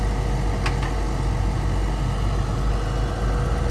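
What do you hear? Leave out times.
Heavy diesel earthmoving machinery running steadily with a low rumble.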